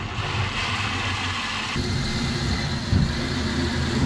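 Cordless drill with a gold twist bit running under load, drilling a hole through a boat's shelf; its tone shifts about two seconds in.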